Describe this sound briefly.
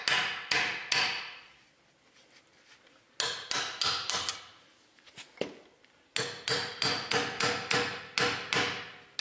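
Hammer rapidly striking a steel punch against a rusted Dana 44 front axle steering knuckle, with ringing metal clanks in five runs of quick blows separated by short pauses. The blows are driving at a stuck part of the knuckle.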